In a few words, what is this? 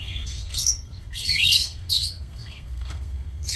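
lovebird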